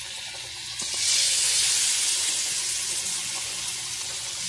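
Hot oil sizzling in a pan as batter-coated winter melon pieces are dropped in to deep-fry, the hiss getting louder about a second in.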